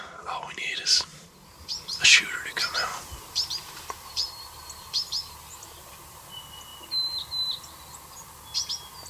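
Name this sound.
cardinal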